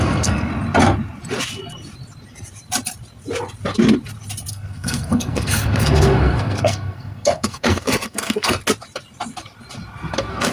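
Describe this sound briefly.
Steel kitchen vessels and utensils being handled: scattered clinks and knocks with stretches of softer rustling in between.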